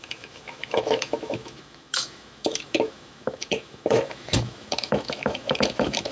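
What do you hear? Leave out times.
Seagate ST410800N hard drive being taken apart by hand: scattered clicks and knocks of a screwdriver and metal parts, with stretches of scraping and rubbing as the circuit board and drive body are handled.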